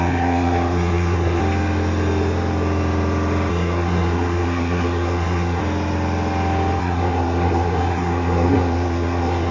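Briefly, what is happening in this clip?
Compact track loader's diesel engine running steadily under load, driving an 18-inch hydraulic auger as it bores a footing hole into poor soil.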